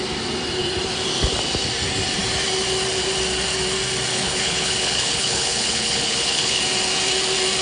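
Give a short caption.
Z-scale model locomotive running on the track, its tiny electric motor giving a steady whine that grows louder as it comes closer.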